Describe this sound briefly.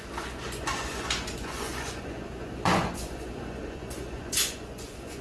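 Dry spaghetti snapped by hand into short pieces and dropped into a pot: a handful of sharp snaps and clicks.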